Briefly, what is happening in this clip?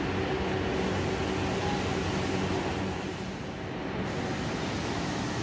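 Steady railway-workshop background noise: a continuous low machinery hum under an even hiss, with no single knock or event standing out.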